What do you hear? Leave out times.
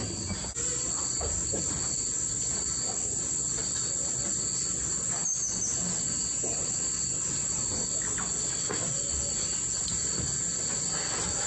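Steady, high-pitched chorus of forest insects, a continuous shrill trill, with a few soft knocks of movement.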